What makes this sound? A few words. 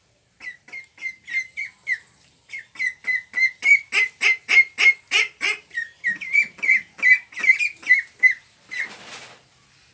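duck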